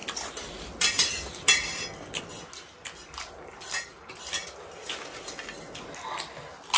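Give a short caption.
Cutlery clinking and scraping on a plate during a meal: scattered, irregular clicks and short scrapes.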